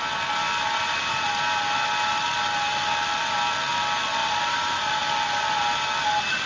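FT8 digital-mode signals on the 40 m amateur band, demodulated by a software-defined radio receiver. Several held tones, each stepping slightly in pitch, sit over steady band hiss. The main tones stop about six seconds in.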